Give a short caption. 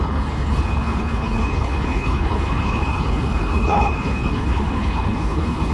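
Steady road-traffic noise at a busy city intersection: a continuous low rumble of passing cars, vans and trucks.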